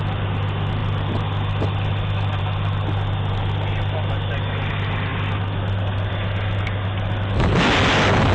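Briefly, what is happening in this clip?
Small propeller aircraft's piston engine running steadily with a low hum, heard through an open jump door as the plane rolls along the runway.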